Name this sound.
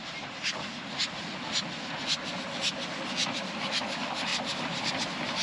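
steam train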